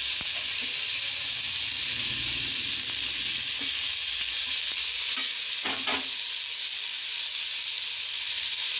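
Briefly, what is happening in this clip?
Chopped vegetables sizzling in butter in a metal pot as a wooden spatula stirs them, scraping and knocking against the pot at intervals.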